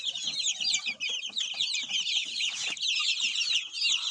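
A pen of young chicks with a few ducklings among them peeping without pause: many overlapping high-pitched cheeps. The owner takes this steady crying for the brood wanting to get out.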